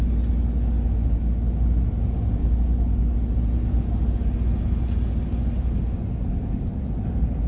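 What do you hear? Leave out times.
A 2007 Scania R480 tractor unit driving under load, its engine a deep steady drone over road rumble. The drone dips briefly a few times, and a faint high whine rises and falls.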